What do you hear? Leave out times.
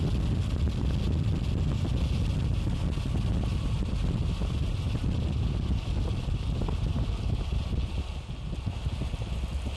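Steady road and wind rumble of a car moving at speed, heard from inside the car.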